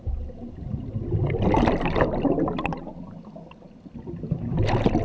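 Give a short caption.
Scuba regulator exhaust underwater.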